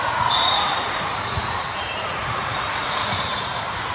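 Volleyball gym during play: a steady hubbub of many voices in a large hall, with scattered dull thumps of balls hitting hands and the court floor.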